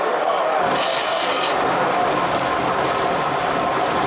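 Saw-sharpening machine working along the teeth of a long saw blade, a steady rasping and rubbing, with a brief hiss about a second in.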